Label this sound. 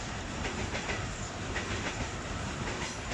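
freight train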